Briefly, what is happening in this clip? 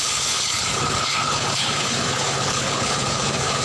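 Engine-driven homemade circular saw running steadily, its large blade cutting through a mahogany log with a hissing whine.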